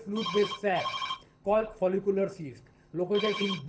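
A telephone ringing in two short bursts about three seconds apart, under a man's speech.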